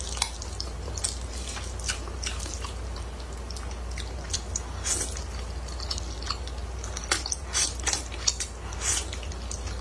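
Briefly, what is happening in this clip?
Close-miked eating of thick rice noodles in chili sauce: wet chewing and mouth clicks throughout, with several longer hissing slurps of noodle strands. A steady low hum runs underneath.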